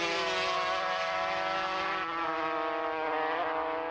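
Racing motorcycle engine holding a steady high note whose pitch sinks slightly in small steps, fading out at the end.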